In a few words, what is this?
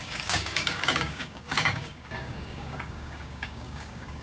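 knife chopping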